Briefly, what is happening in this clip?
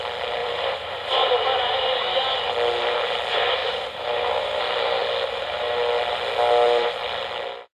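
Radio station intro audio with an old-radio sound.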